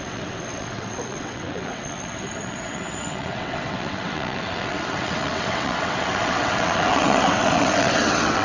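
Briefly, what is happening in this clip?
Feibao Mirage 2000 model jet's small turbine whining as the jet lands and rolls out on the runway. The high whine sags slightly in pitch.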